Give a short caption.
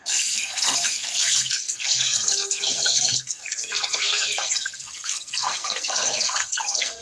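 Tap water running over raw chicken livers in a steel bowl in a steel sink as hands rinse them.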